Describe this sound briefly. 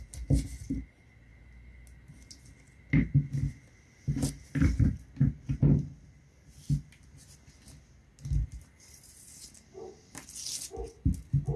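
Irregular knocks, taps and clicks of small parts being handled and fitted while a refrigerator fan motor is reassembled, with a few sharper knocks scattered among quieter handling sounds.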